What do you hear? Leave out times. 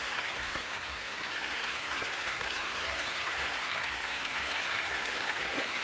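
Thousands of baby hybrid magur catfish churning and splashing at a pond's surface as they feed: a dense, steady patter of countless small splashes.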